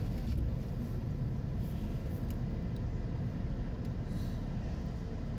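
Steady low rumble of idling traffic heard from inside a car stopped at a light, with a box truck idling alongside. A single short thump comes about half a second in.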